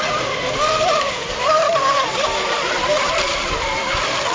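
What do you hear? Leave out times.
Several electric radio-controlled racing monohulls running at full speed. Their motors whine, the pitch wavering up and down as the boats pass and round the buoys, over a steady hiss of spray.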